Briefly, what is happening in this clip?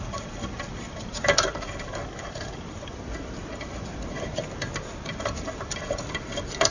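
Light metallic clicks and clinks from hand work on the connecting-rod cap inside the crankcase of a 1970 Briggs & Stratton 2 hp engine as the cap is worked loose.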